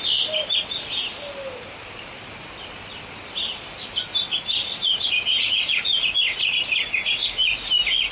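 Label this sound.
bird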